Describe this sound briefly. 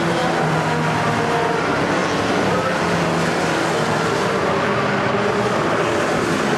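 Several race trucks' engines running together at racing speed on a short oval, loud and steady, with engine pitches rising and falling as trucks pass close by.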